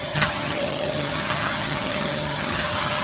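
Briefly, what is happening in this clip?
Stick vacuum cleaner running steadily with a constant hum. A few short knocks sound over it.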